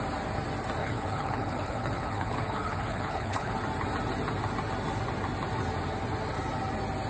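Steady mechanical hum of frozen-drink and refrigeration machines at a convenience-store drink counter, with a couple of steady tones over a low drone.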